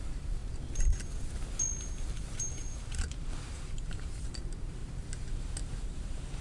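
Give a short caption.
Proxxon 43-tooth 3/8-inch-drive ratchet wrench clicking as its head is worked back and forth, the pawl ticking over the fine gear teeth in irregular runs of light metallic clicks.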